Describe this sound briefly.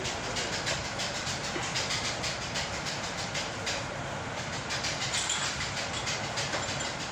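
Steady, loud machine noise: a fast, dense rattle over a continuous hiss, unchanging throughout.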